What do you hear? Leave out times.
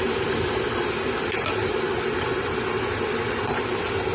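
Chicken pieces simmering in sauce in an enamel pot on the stove, a steady bubbling hiss.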